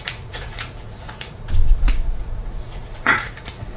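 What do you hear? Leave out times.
Trading cards and their packaging being handled: scattered rustling and light clicks.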